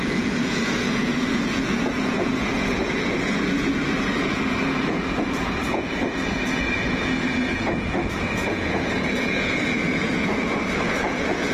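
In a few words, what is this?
passenger train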